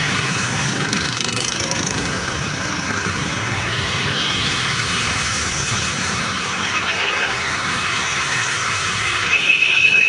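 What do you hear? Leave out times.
Street noise with indistinct voices and passing vehicles.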